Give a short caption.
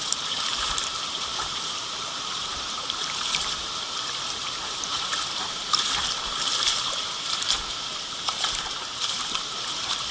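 Shallow stream flowing steadily over stones.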